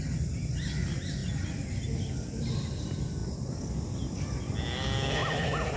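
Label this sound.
mouflon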